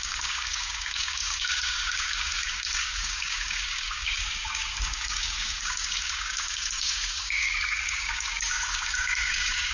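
Water dripping into water: a steady, irregular patter of many small drops, with now and then a short pitched plink.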